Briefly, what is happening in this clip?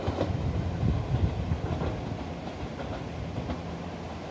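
JR Hokkaido H100 series diesel-electric railcar passing beneath, its engine running and its wheels clicking over the rail joints.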